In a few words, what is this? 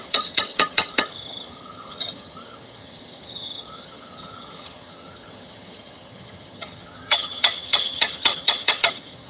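trowel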